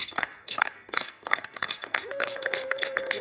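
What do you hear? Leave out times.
A small group clapping hands.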